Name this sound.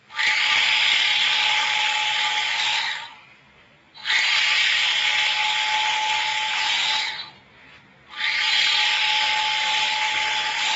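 bag closer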